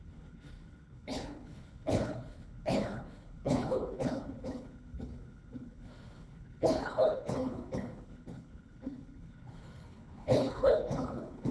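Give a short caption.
A person coughing over and over in short fits of several coughs each.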